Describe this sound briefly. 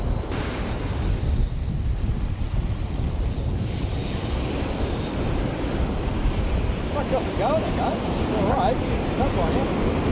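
Ocean surf washing up a beach, with heavy wind buffeting the microphone. It starts abruptly after a moment of silence.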